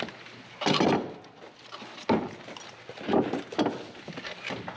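Several loud thuds and clunks at uneven intervals, the loudest about a second in, over faint background noise.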